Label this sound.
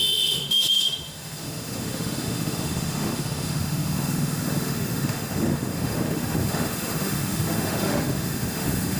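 vehicle horn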